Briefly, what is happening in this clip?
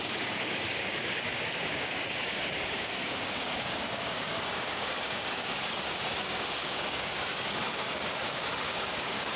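Waterfall: many streams of water pouring down a rock face and splashing into a shallow pool, a steady rushing hiss.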